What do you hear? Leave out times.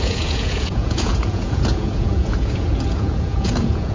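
Footsteps crunching on a gravel path, a few uneven steps.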